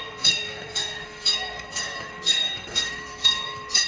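A bell ringing at a steady two strokes a second, each stroke ringing on with a clear metallic tone, sounding as a miniature train passes; the ringing stops near the end.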